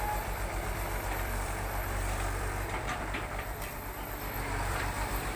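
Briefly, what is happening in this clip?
Diesel engine of a Tata Hitachi crawler excavator running steadily with an even, pulsing low rumble as it digs and loads sand.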